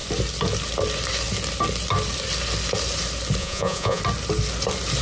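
Sliced onions sizzling in hot oil in a stainless steel pot, with a steady hiss. A wooden spatula stirring them knocks and scrapes against the pot several times, at irregular intervals.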